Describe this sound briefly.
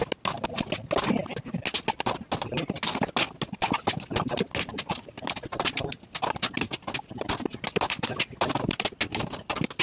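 Bolo knives chopping into husked coconuts, splitting them open for copra.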